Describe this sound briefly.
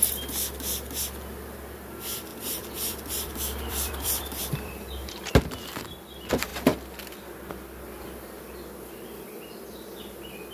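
A honeybee swarm buzzing steadily around an open hive as it is brushed off its comb into the box.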